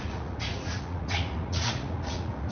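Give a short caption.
Shoes scuffing and shuffling on paving in short irregular scrapes as a person steps and turns about, over a steady low hum.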